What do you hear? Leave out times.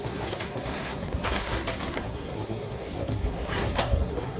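Steady, rough motor noise from the crew's tree-cutting power equipment running.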